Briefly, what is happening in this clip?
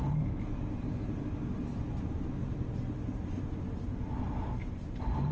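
Semi-truck cab interior while driving: the engine and tyres rumble steadily.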